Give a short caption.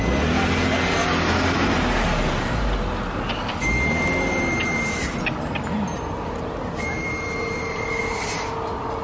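Road vehicle noise.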